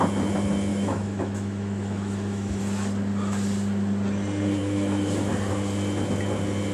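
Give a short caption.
Samsung WF80F5E0W4W front-loading washing machine tumbling a wet wash.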